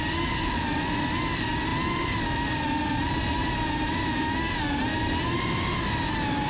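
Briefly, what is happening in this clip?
FPV racing quadcopter's brushless motors and propellers whining steadily on board, the pitch wobbling slightly with small throttle changes, over a rough rush of prop wash.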